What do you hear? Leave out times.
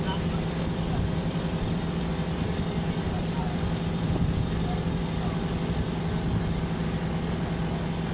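Water bus engine running steadily as the boat cruises, a constant low drone that does not change in pitch or level.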